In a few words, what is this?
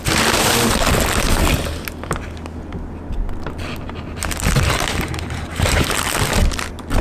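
paper bag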